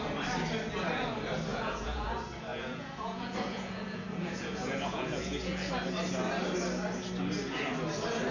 berlin, friedelstraße: kulturverein kinski - the city, the country & me: kinski club
the city, the country & me: june 3, 2010
Berlin, Deutschland, 3 June, 23:25